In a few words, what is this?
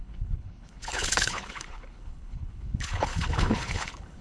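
water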